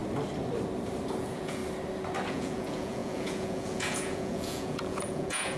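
Handling noise from a handheld microphone being passed along the table and set into its small tripod stand: a few knocks and rubs, the loudest near the end, over a steady room hum.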